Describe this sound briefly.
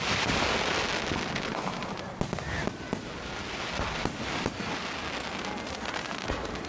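Aerial firework shells bursting.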